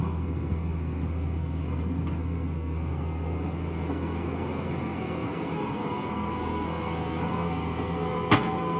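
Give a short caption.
A hydraulic crawler excavator's diesel engine runs steadily as the machine digs and swings, easing and picking up with the load. Several sharp metal knocks come from the machine.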